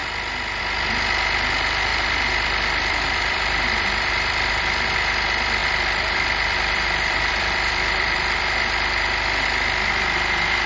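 Mitsubishi PLK2516 industrial pattern sewing machine running steadily to drive its bobbin winder, winding nylon thread onto the bobbin. It comes up to speed about half a second in and then holds an even mechanical hum with a high steady whine.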